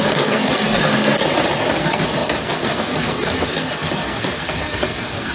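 Battery-powered Plarail Advance toy trains running on plastic track: small electric motors whirring, with a dense patter of clicks from the wheels and gears. The sound grows gradually quieter.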